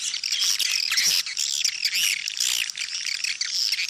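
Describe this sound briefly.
Swiftlet lure call: a dense, unbroken chorus of high, rapid swiftlet chirps and twitters. This is the 'outside' call played at swiftlet nest houses to draw birds in.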